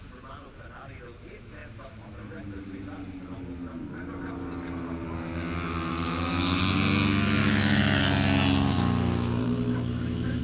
Silverstone Circuit, Towcester, UK - british motorcycle grand prix ... 2021
moto three free practice three ... copse corner ... dpa 4060s to MixPre3 ...